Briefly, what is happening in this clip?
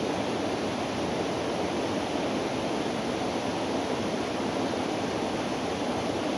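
Steady rush of river water flowing over shallow riffles, an even, unbroken noise.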